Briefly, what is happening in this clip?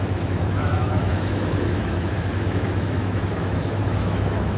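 Steady low engine hum under a noisy wash, with no clear starts or stops.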